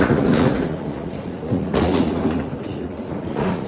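Wheeled suitcases rolling and rattling along a jet bridge floor, with footsteps and indistinct voices; the rattle swells louder a few times, about a quarter second in and again around two seconds in.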